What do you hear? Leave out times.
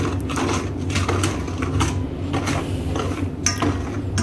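Wire balloon whisk stirring a thick melted butter, cocoa and brown sugar mixture in a stainless steel bowl, with irregular light clinks and scrapes of the wires against the metal. The sugar is being whisked until it dissolves. A faint steady low hum sits underneath.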